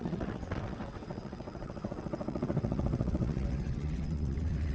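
Helicopter rotor chop heard from on board the aircraft: a fast, steady beat of the blades over the engine noise, growing louder about three seconds in.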